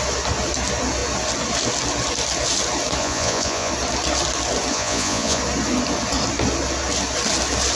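Bubble wrap and plastic packaging crinkling as it is handled and unwrapped, making scattered light crackles and clicks over a steady hiss.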